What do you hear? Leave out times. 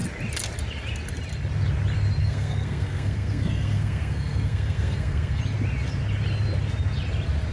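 Outdoor ambience.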